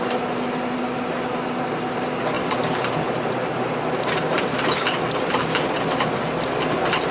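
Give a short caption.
Steady road and engine noise of a car driving, heard from inside the cabin.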